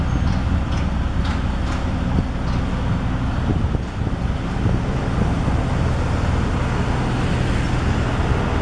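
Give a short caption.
Hamm 3410 single-drum soil compactor's diesel engine running as the roller drives forward.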